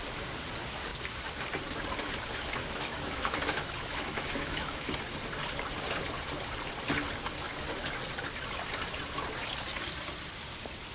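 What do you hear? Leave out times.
Steady rain falling, with scattered sharper drip sounds.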